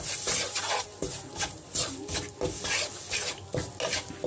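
Wooden spatula stirring and scraping semolina through melted butter in a kadai, with irregular knocks of the spatula against the pan; the semolina is being roasted in the butter. A few knocks stand out, one about halfway through and two near the end.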